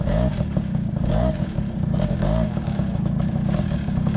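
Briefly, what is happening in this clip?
Tomos moped's two-stroke engine running through a new aftermarket exhaust.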